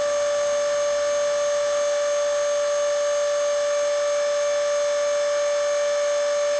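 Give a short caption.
Comil carcass press standing powered but not moving, giving a steady high-pitched whine with overtones that does not change.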